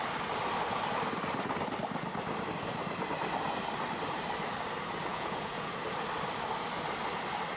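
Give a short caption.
A passenger train passes at speed.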